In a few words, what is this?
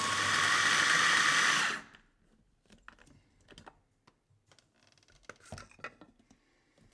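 food chopper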